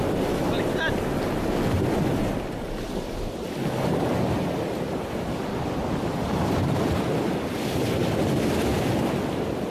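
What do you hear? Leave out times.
Ocean surf: waves breaking and washing in.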